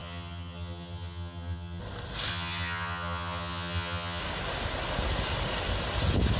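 Wind rumbling on the microphone, with a strong gust about five and a half seconds in, over a steady hiss of water and a distant Land Rover Series III wading through the flooded road.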